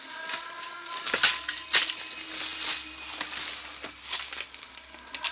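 Footsteps crunching through dry undergrowth and debris, with irregular snaps and rustles.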